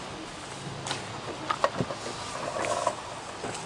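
Scattered metal clicks and knocks as a lever tool is fitted onto a seized engine's crank pulley, with a faint steady hum underneath and a short buzzy tone about three seconds in.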